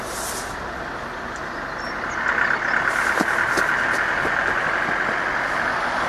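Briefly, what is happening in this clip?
A motor vehicle passing by.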